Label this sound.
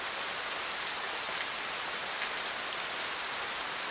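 rain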